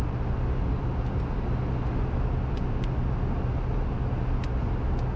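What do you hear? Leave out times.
Car driving at road speed, heard from inside the cabin: a steady low engine and tyre hum, with scattered light ticks.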